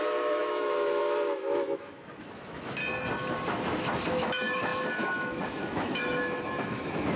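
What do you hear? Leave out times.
Black River and Western steam locomotive No. 60, a 2-6-0, blowing its steam whistle for the grade crossing: three long blasts.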